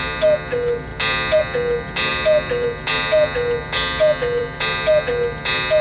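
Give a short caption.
Hones 8-day Black Forest cuckoo clock striking the hour.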